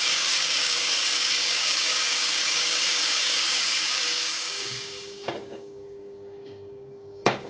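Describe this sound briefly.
Belt grinder grinding a steel knife blank against its abrasive belt.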